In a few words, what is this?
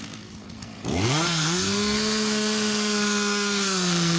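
chainsaw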